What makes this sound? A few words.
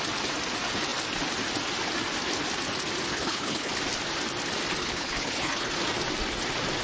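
rain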